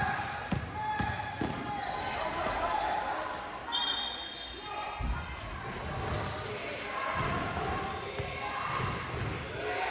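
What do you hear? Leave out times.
Basketball bouncing and thudding on a gym court during play, with voices calling out, all echoing in a large hall.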